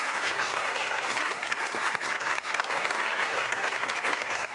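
Congregation applauding: many people clapping at once, steady and sustained.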